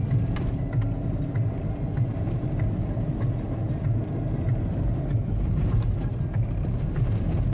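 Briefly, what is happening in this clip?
A 4x4 driving on a rough dirt track, heard from inside the cabin: a steady, loud low rumble of engine, tyres and body, with a few knocks as it goes over bumps.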